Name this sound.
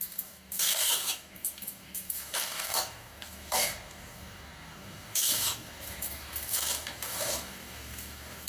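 spoon stirring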